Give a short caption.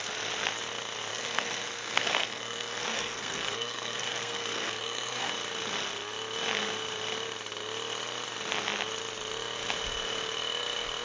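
String trimmer spinning its orange nylon line through thick grass.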